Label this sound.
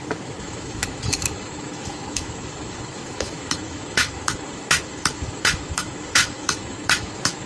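fan bearing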